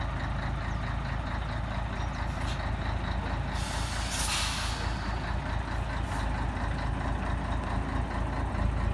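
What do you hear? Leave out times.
Scania 113 Top Line truck's diesel engine running at low speed while the truck and its loaded semitrailer creep along. Air-brake hisses cut in.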